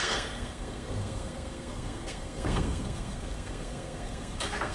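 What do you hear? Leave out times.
Metal knocks and clanks from the latch and hinges as the rear door of an aluminium tipper trailer body is unlatched and swung open.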